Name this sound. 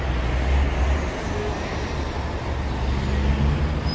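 traffic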